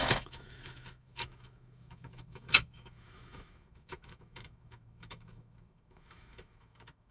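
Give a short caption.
Small metal clicks and clinks as M8 nuts and washers are handled and threaded onto a threaded steel rod by hand, scattered irregularly.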